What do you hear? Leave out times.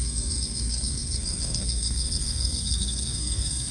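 Insects singing in summer grass. One gives a continuous high-pitched buzz.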